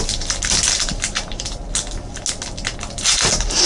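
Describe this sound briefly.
Foil trading-card pack wrapper crinkling and tearing as it is peeled open by hand and the cards are pulled out.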